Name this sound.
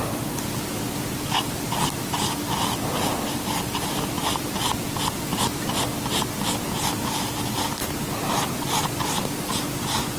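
pencil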